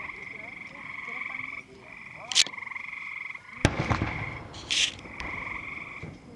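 A chorus of frogs trilling in steady pulsing calls a second or two long, with distant fireworks going off: a sharp crack about two and a half seconds in, a louder boom with a rumbling tail about a second later, and another crack soon after.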